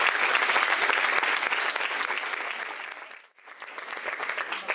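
Audience applauding, dense and even. About three and a half seconds in it drops out briefly, then comes back quieter.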